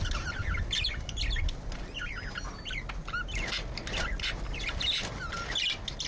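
Several budgerigars chirping and chattering, many quick overlapping chirps that get louder and busier about five and a half seconds in.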